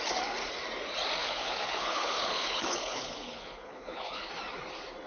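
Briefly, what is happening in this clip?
Outdoor background noise of distant vehicles, slowly fading, with three sharp clicks spread through it.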